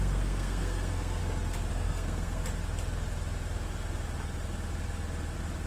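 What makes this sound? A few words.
scooter engine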